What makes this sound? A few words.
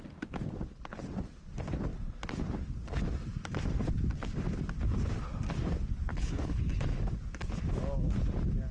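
footsteps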